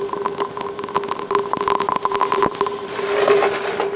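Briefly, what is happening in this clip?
Raindrops striking a GoPro's housing, sped up tenfold into a dense crackle of fast ticks over an even hiss, with a steady hum underneath.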